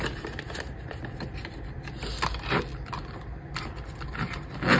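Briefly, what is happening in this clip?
Paper bills and clear plastic binder pockets rustling and crinkling as the bills are handled and slid into the pockets, in a handful of short, separate rustles.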